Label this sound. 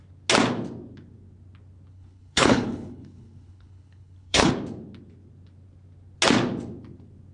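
airsoft pistol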